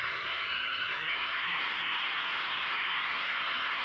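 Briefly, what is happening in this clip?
Go-kart engine heard from on board, running hard, its revs dropping into each corner and climbing again on the straights several times over.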